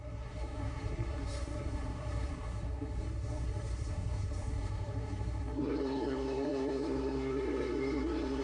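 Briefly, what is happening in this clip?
Diesel locomotive air horn of an EMD GT46PAC (WDP4), heard from inside its cab.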